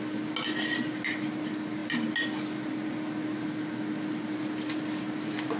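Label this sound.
fork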